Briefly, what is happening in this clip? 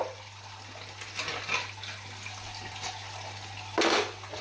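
Soapy ceramic bowls knocking and clattering against each other as they are hand-washed with a sponge and stacked in the sink.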